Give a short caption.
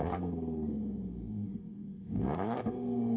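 Stage 2 tuned Suzuki Jimny's naturally aspirated 1.5-litre K15B four-cylinder, revved at standstill through a BAR Exhausts full system with 1.5-inch headers and twin centre-exit tips. There are five sharp throttle blips.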